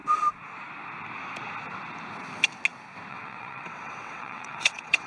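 A hunter's short, high squeak just after the start, then two pairs of sharp clicks about two seconds apart, made to get a rabbit in long grass to raise its head. Underneath is a steady outdoor hiss.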